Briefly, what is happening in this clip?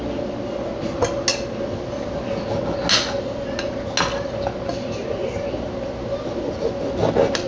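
Metal slotted spoon clinking and scraping against a plastic mixing bowl while a chopped soy and vegetable mixture is stirred.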